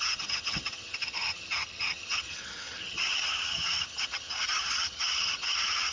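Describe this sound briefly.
Tacklife cordless mini rotary tool running with a steady high whine while its bit grinds a resin earring bead back into a sphere.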